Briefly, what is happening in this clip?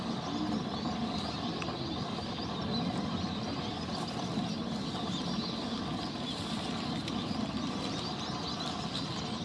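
Steady outdoor background noise: a low rumble that swells and fades gently under an even hiss, with no distinct bird call standing out.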